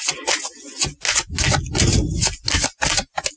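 A deck of Angel Answers oracle cards being shuffled by hand: cards slap against each other in a run of sharp clicks, about three to four a second, with low rubbing and handling sounds between them.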